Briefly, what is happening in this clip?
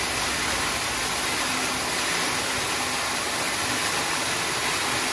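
Large chainsaw on a rail-slide chainsaw mill running steadily, a constant noisy drone with a faint low hum.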